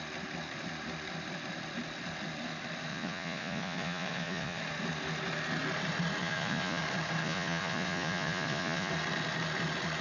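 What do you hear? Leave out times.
Mercury 25XD two-stroke outboard motor running in a test barrel of water.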